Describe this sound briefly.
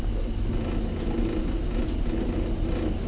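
Willys CJ2A flatfender jeep's four-cylinder flathead engine running at crawling speed, heard close from the cowl: a steady low drone that swells a few times as it works over the rocks.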